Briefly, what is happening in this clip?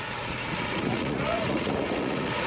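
Farm tractor's diesel engine running while it pulls a seed planter during sowing.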